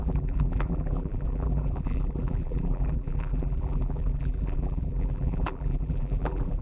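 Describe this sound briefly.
Cyclocross bike ridden fast over a forest trail: steady wind buffeting on the handlebar-mounted microphone and tyre rumble, with frequent small clicks and rattles from the bike.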